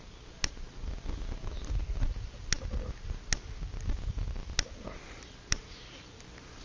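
Handling noise from a handheld camera carried while walking: a low rumble of rubbing and wind on the microphone, with a few irregular sharp clicks and knocks.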